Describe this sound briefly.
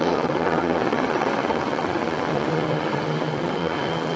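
NH90 military helicopter flying close overhead.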